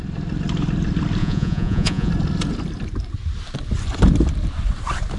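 Wind buffeting the microphone and water lapping against a small fishing boat, a steady low rumble, with a few light clicks and one sharp knock against the boat a little before the end.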